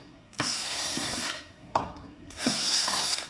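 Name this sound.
cordless drill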